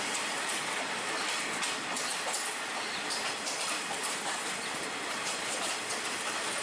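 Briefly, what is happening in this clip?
A passenger train running along the track, heard from inside a carriage: a steady rattling rumble with the clatter of the wheels over the rails.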